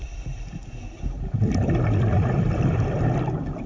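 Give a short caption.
Scuba regulator breathing heard underwater: a hissing inhale.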